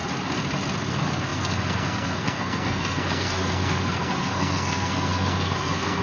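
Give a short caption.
Kubota DC-70 Plus rice combine harvester's diesel engine running steadily as the machine cuts rice.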